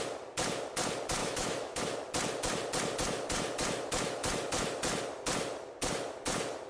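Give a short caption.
Strings of semi-automatic gunshots fired in quick succession, each shot ringing out.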